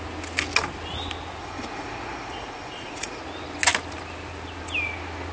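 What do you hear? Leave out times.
Hand pruning shears snipping through woody elderberry stems to take cuttings.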